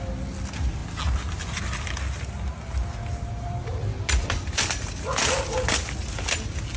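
Corn husks faintly rustling, then, from about four and a half seconds in, a blade chopping corn stalks in sharp regular strokes, about two a second.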